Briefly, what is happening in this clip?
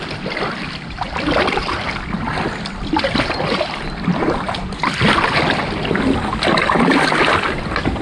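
Kayak paddle strokes dipping and splashing in calm river water.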